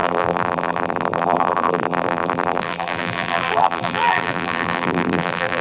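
Footballers' shouts and calls across an outdoor pitch, short scattered voices over a steady background haze of open-air noise. The background drops suddenly about three seconds in at an edit, after which more shouts follow.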